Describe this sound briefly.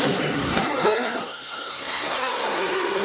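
Cargo truck driving off the ferry past close by over the steel-grated ramp, engine and tyres loud and steady.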